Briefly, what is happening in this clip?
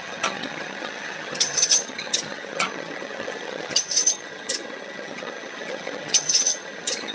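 Automatic beer rinser-filler-crowner running.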